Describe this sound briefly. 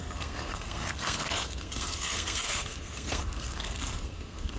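Gear being unpacked from a backpack: rustling and crinkling of bags and fabric, with scattered small clicks and crunches of dry leaves on the forest floor.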